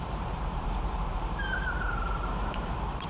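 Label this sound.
kingfisher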